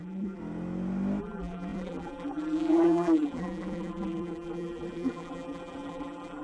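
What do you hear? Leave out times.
Stock Yamaha YZF-R3's 321 cc parallel-twin engine and exhaust on the move.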